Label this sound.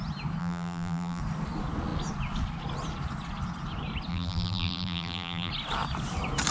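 birds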